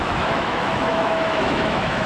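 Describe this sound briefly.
Steady roar of jet engines from aircraft climbing out after takeoff.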